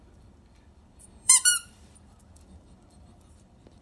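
A squeaky toy squeezed twice in quick succession, giving two short, high squeaks about one and a half seconds in.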